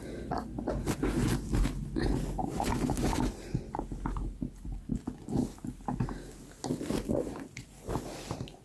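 Bernese mountain dog gnawing on a bone: a run of irregular crunches and clicks, busiest and loudest about one and a half to three and a half seconds in, then slower, scattered chews.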